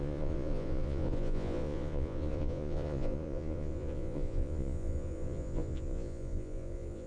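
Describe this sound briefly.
Motor of the vehicle carrying the camera running steadily, heard with heavy low wind and road rumble on the microphone.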